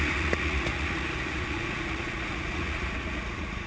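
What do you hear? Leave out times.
Go-kart engine heard from on board the kart.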